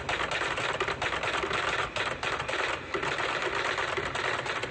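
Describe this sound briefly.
Rapid typewriter clacking in long runs with a few short pauses, over a faint low steady hum.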